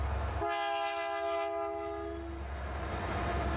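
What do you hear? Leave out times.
Rocky Mountaineer passenger train's three diesel locomotives approaching, their engine rumble growing louder. The lead unit's multi-tone air horn sounds four blasts, long, long, short, long: the grade-crossing signal.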